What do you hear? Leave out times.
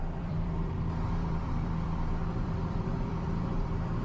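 John Deere 6930 tractor's six-cylinder diesel engine running steadily while pulling a cultivator, its note shifting slightly a few times.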